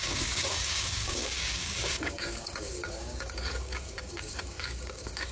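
Metal spatula stirring and scraping garlic rice in a hot metal pan, with the oil sizzling under it. About two seconds in, the sizzle dies down and sharp clicks of the spatula striking the pan stand out.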